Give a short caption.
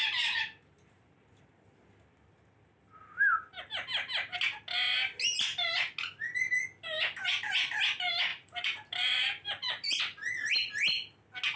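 Indian ringneck parakeets calling.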